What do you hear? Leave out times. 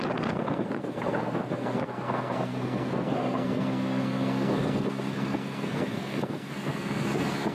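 Cocotaxi's small motor scooter engine running under way in traffic, with wind buffeting the microphone.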